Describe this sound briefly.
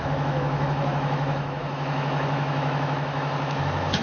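Outdoor street ambience: a steady low mechanical hum under even background noise.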